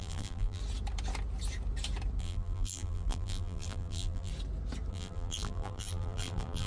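Irregular small clicks and scratches of fingers working at the plastic cupholder and console trim of a car, over a steady low rumble.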